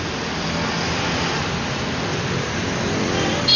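Steady rumble of passing road traffic. About three and a half seconds in, a high ringing tone starts suddenly and holds for about two seconds.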